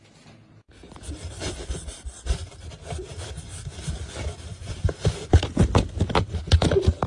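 Rough rubbing and scraping with irregular knocks, starting about a second in and growing louder toward the end.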